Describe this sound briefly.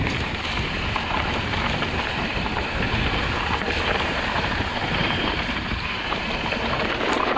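Mountain bike descending a dirt trail, heard on board: wind rushing over the microphone, tyres running on dirt and gravel, and the bike rattling, with a few harder knocks over bumps.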